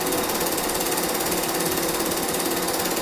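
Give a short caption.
Steady mechanical clatter of a film projector running through a silent 1967 game reel.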